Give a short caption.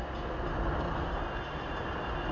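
Inside a car: engine and tyre rumble as it pulls away from a near stop and speeds up along the road, with a few short knocks.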